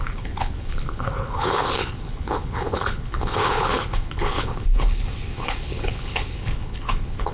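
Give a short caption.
A person chewing and crunching food, heard as many small crisp clicks.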